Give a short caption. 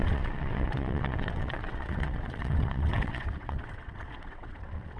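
Wind rumbling on a chest-mounted GoPro's microphone and mountain-bike tyres rolling fast over loose gravel and stones on a descent, with scattered clicks and rattles from the bike over rough ground.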